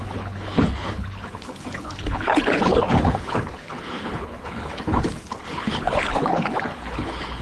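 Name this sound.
paddle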